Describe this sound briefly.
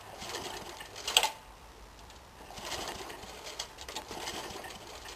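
Two pulls on the recoil starter cord of a Briggs & Stratton 3.5 hp lawn mower engine. Each pull is a rasping swell that ends in a sharp snap, and the engine does not catch.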